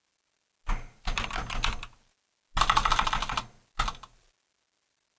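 Typing on a computer keyboard: three bursts of rapid key clicks, the first starting just over half a second in, a second about two and a half seconds in, and a short third one right after it.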